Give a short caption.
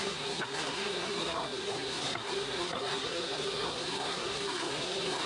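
Paper-folding machine running and feeding folded magazine sheets out onto its delivery belt: a steady hum with a fast, uneven patter of clicks.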